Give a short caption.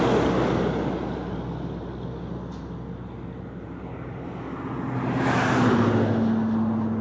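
Road traffic passing by.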